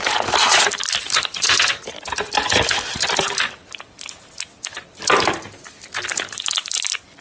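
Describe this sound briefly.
Hands handling a cardboard toy box and crinkly plastic packaging.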